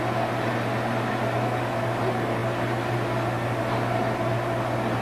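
A steady low hum with hiss, with a sharp click at the very start.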